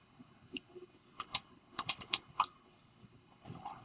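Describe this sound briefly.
Sharp clicks of a computer mouse and keyboard, scattered and often in quick pairs, as the computer is being worked. A faint steady high whine runs underneath.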